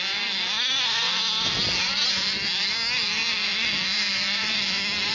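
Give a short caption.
Several HPI Baja 1/5-scale RC buggies' small two-stroke petrol engines buzzing and revving up and down at once, their pitches rising and falling over each other, with a steady lower drone underneath.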